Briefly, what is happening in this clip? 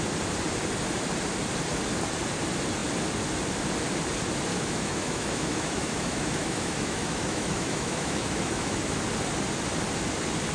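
Heavy storm rain falling in a steady, dense downpour, an even rushing hiss with no let-up.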